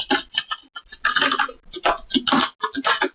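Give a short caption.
Typing on a computer keyboard.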